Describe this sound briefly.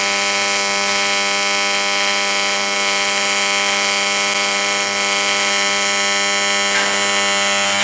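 AC TIG welding arc on a cracked cast-aluminium engine block.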